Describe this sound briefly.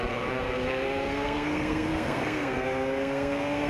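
Onboard sound of a classic racing motorcycle's engine at full race pace, its pitch climbing through the gears and dropping back several times as it shifts and brakes for corners, over steady wind rush on the camera.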